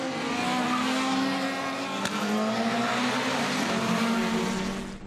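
Touring race car engines running hard as several cars pass at speed, with a sharp click about two seconds in.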